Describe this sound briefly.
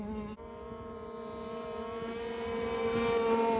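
Small two-stroke gasoline engines of RC race boats running flat out, a high buzzing whine.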